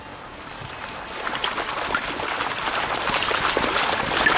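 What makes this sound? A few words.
hedge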